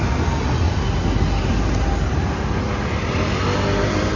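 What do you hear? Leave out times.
City street traffic: steady road noise from passing vehicles.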